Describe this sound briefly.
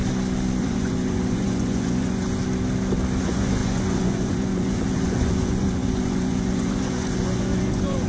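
Motorboat engine running at a steady pitch.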